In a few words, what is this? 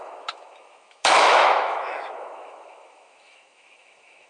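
pistol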